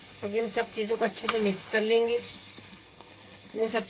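A woman's voice speaking, in short phrases with pauses between them.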